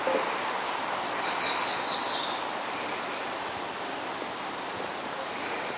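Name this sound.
outdoor ambience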